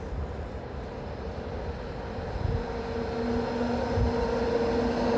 Soundscapes > Urban
A tram passing the recorder in a roundabout. The sound of the tram can be heard. Recorded on a Samsung Galaxy A54 5G. The recording was made during a windy and rainy afternoon in Tampere.